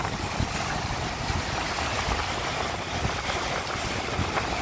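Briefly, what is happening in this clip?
Sea surf churning and washing against a rocky shoreline, a steady rushing noise, with wind buffeting the microphone in low gusts.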